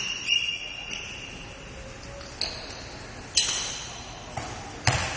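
Basketball shoes squeaking on the gym floor: several short, high squeaks as the players cut and stop, with a few basketball bounces, the loudest near the end.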